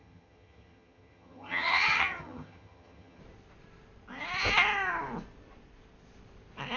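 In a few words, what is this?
cat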